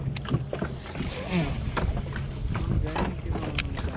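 Small plastic one-person boat on the water: scattered knocks and clicks against the hull over a rumbling, water-and-wind background, with faint voices.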